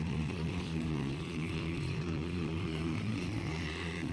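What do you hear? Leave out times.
Several dirt bike engines revving hard and running on a muddy track, their pitch rising and falling again and again as riders accelerate, shift and pass close by.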